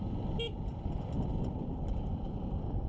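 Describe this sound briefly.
Honda XR150L's single-cylinder four-stroke engine running steadily as the motorcycle is ridden along a rough dirt track.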